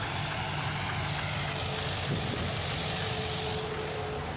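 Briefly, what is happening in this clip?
Diesel tractor engine running steadily under load as it pulls a rotavator seeder through paddy stubble, a continuous low rumble with a thin steady whine above it.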